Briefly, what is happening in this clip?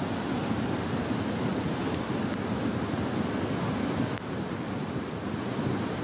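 Muddy, flood-swollen river in flash flood rushing past in a steady, loud torrent of churning water.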